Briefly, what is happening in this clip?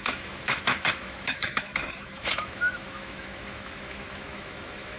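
Thin wooden louvre slats clacking against each other and against the notched frame rail as they are set in by hand.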